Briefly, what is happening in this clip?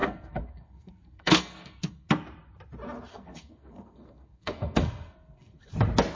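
Carbon-fibre hood of a Honda Civic being lowered and shut: a series of knocks and thuds.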